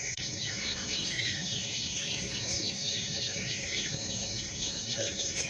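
Many small birds chirping busily, quick overlapping calls, over a steady low background noise.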